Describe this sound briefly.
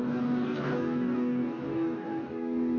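A motor vehicle's engine running close by: a steady hum.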